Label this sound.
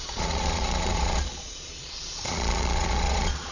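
airbrush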